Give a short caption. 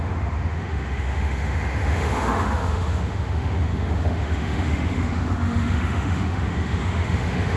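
Highway traffic passing close by: cars and trucks going past.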